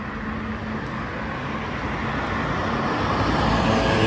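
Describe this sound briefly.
Street traffic with two cars passing close by.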